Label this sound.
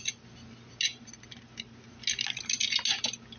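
model car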